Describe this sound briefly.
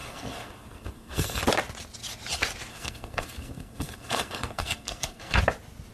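Paper sticker sheets and stickers being handled and shuffled by hand: quiet rustles, slides and light taps of paper.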